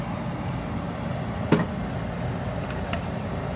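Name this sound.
frying food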